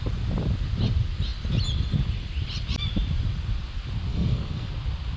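Wind rumbling on the microphone, with short high bird chirps several times over it.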